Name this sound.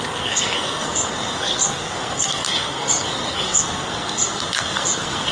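bird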